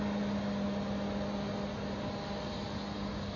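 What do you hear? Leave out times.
Régiolis regional multiple unit running past and away.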